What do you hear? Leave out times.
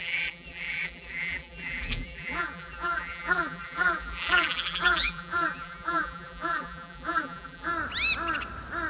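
Formosan laughing thrush (white-whiskered laughingthrush) calling.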